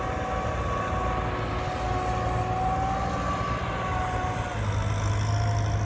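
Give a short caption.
Diesel engines of heavy farm machinery running: a steady low rumble.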